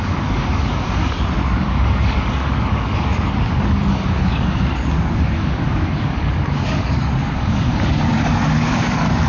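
Steady low rumble of wind buffeting a phone's microphone while moving outdoors, with road traffic noise that swells slightly near the end.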